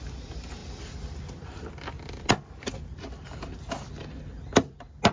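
Plastic trim clips on a Toyota Prado 150's door-sill trim snapping loose as the panel is pried up by hand: a few sharp clicks, the loudest about two seconds in and two close together near the end.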